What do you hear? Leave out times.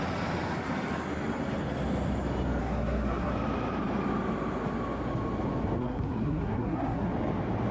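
A train running through the station.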